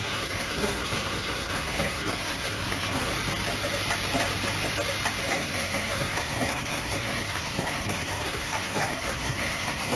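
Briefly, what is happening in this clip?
Automatic EE core assembly, taping and testing machine running, its vibratory bowl feeders and mechanisms making a steady, dense mechanical noise with a hiss and a low hum.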